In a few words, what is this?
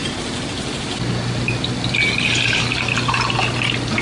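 pouring milk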